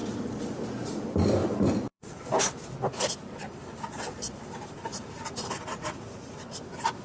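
Light hand-work sounds: two knocks about a second in as the assembly is set down on the table, then sparse small clicks and light scratching from a small tool worked on the 3D-printed plastic housing.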